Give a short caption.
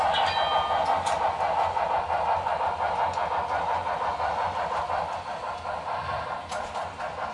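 HO-scale Broadway Limited Texas & Pacific 2-10-4 steam locomotive running with its sound decoder, wheels clicking over the track, fading steadily as the train moves away.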